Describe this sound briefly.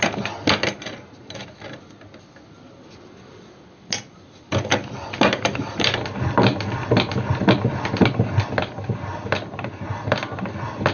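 Hand-cranked metal meat grinder being turned in four spells, rattling with rapid clicks as its auger grinds a frozen ice-cream bar.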